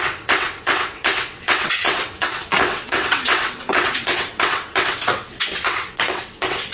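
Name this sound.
hammer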